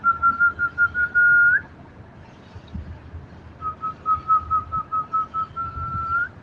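A person whistling twice on one pitch: each time a run of quick short pips, about six a second, then a held note that rises at the end, a call whistle to a dog.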